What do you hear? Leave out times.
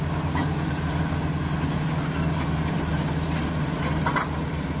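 Komatsu D85SS crawler bulldozer's diesel engine running steadily as the dozer pushes rock and soil.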